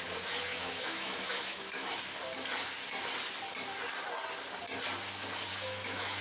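A metal spatula stirring and scraping a thick masala paste around a metal kadai, with irregular scrapes and knocks over a steady sizzle as the paste fries in oil.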